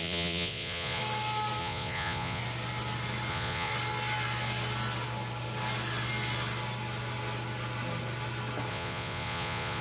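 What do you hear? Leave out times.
A table saw ripping 3/4-inch plywood.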